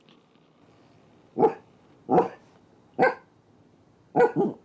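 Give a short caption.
Bichon Frise dog barking and growling.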